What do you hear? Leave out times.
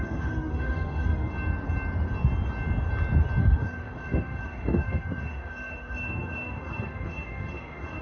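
Railroad grade-crossing warning bell ringing steadily as a passenger train approaches slowly.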